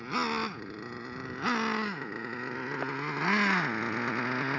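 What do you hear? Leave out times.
Traxxas T-Maxx nitro RC truck's small glow engine revving up and down as the truck is driven, with scattered short clicks.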